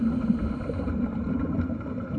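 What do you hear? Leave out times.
Air bubbles venting from a Mark V hardhat diving helmet's exhaust, heard underwater as a continuous low gurgling rumble that swells and eases.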